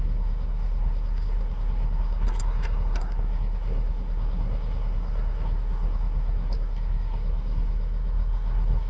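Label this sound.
breaker lugs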